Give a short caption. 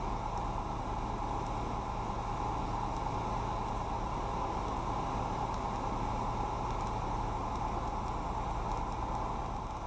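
Cockpit noise of a Cessna 172D in flight: the propeller-driven Continental O-300 six-cylinder engine drones steadily over airflow noise.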